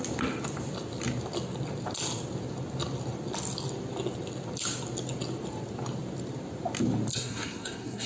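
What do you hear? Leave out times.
A person eating rice by hand at close range, chewing with wet lip smacks and mouth clicks at irregular intervals.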